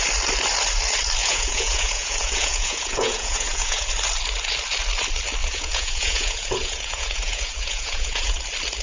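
Fried rice with egg and sausage sizzling and crackling in a hot wok, with the scrape and occasional tap of a spatula stirring it.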